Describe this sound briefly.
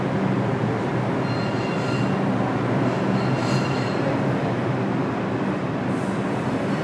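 A New York City subway train on the IRT 7th Avenue Line pulls out of the station and picks up speed along the platform, its wheels and motors running loud.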